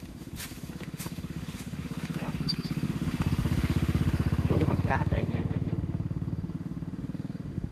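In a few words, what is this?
engine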